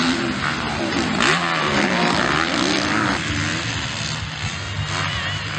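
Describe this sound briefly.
Several motocross bikes racing, their engines revving so that the pitch keeps rising and falling.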